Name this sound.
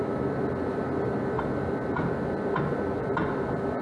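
brake drum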